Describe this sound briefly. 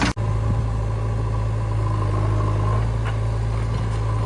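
Diesel engine of heavy earthmoving machinery running steadily with a deep hum.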